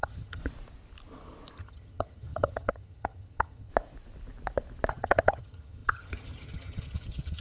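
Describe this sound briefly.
Close-miked ASMR mouth sounds: runs of quick wet tongue clicks and small pops, made with the hands cupped over the mouth.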